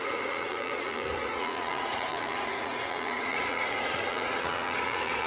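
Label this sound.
hair dryer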